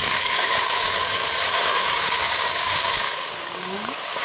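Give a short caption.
Flaked salt mackerel sizzling in hot oil with fried garlic as it is tipped into the pot.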